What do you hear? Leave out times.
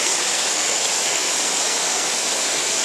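Shallow creek rushing over rocks: a steady, even rush of flowing water.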